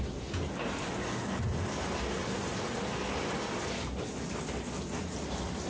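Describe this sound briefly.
Water from a bath tap running steadily into a tub, starting at the outset, with a few small knocks.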